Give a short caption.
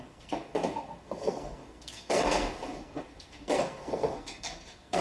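Float switch cable being pulled by hand out through a loosened fitting on a plastic tank: a series of irregular scrapes and knocks as the wire is drawn out and handled.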